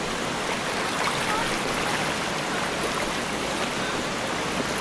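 Steady rush of the Kenai River's fast current flowing over its shallow gravel bed.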